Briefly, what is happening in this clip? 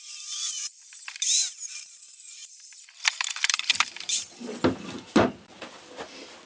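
Circular saw cutting through the plywood shed floor, a high-pitched whine.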